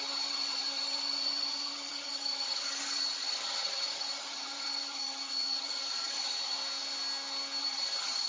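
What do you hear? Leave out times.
Vintage 1960s Dateline DLMD hairdryer with a blower fan, running steadily on its single speed: a motor hum and a thin high whine over rushing air, the air swelling a few times as it is moved about.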